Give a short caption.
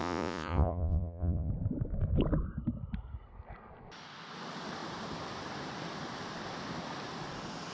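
Waterfall rushing: a steady hiss of falling water.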